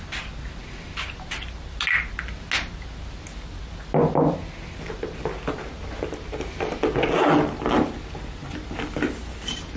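Scattered light clicks and knocks of objects being handled, with two louder thumps about four seconds in and a rustling, rubbing sound around seven seconds in.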